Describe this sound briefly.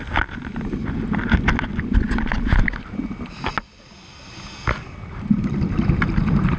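Scuba diver's regulator breathing heard through an underwater camera housing.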